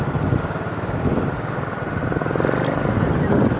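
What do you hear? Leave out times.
Trials motorcycle engine running as the bike picks its way over rocks, with strong wind buffeting the microphone.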